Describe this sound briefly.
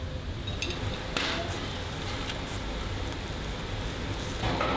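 Kitchen clatter at a charcoal kebab grill: a steady low hum with a few sharp clinks and knocks.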